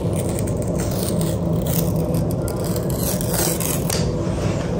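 Paper packaging being handled: the paper pull-tab seals of a phone box rubbing and scraping as they are pulled, with one sharp click about four seconds in, over a faint steady hum.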